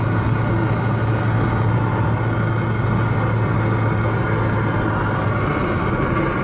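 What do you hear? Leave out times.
Car AM radio hissing with steady static and a low hum, heard over the car's road noise. It is static from atmospheric electricity, which the uploader puts down to lightning.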